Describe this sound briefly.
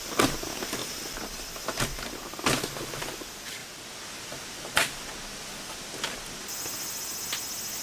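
Scattered knocks and clicks of a folding metal camp table and storage box being set up and bottles set down on it.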